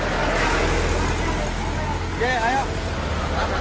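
Road traffic: a vehicle's steady low engine rumble and tyre noise going past, with a couple of short shouts from people on the street about halfway through and near the end.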